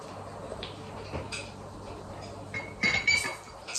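A porcelain coffee cup set down on its saucer, clinking twice with a short ring about three seconds in.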